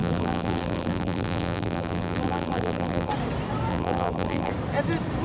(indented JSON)
{
  "title": "Neukölln, Berlin, Deutschland - Berlin. Hermannplatz",
  "date": "2012-04-27 18:30:00",
  "description": "Standort: Nördliches Ende des Hermannplatzes (Sonnenallee). Blick Richtung Nordwest.\nKurzbeschreibung: Passantengespräche, dichter Verkehr, Musik aus Autoradios, Trillerpfeife eines politischen Aktivisten auf dem Fahrrad.\nField Recording für die Publikation von Gerhard Paul, Ralph Schock (Hg.) (2013): Sound des Jahrhunderts. Geräusche, Töne, Stimmen - 1889 bis heute (Buch, DVD). Bonn: Bundeszentrale für politische Bildung. ISBN: 978-3-8389-7096-7",
  "latitude": "52.49",
  "longitude": "13.43",
  "timezone": "Europe/Berlin"
}